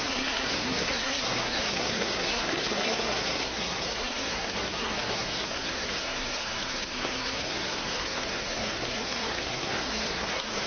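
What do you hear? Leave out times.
Steady, even rain-like hiss of water in an indoor diving pool.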